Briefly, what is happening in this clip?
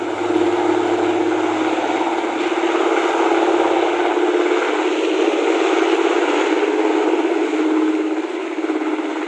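Helicopter taking off.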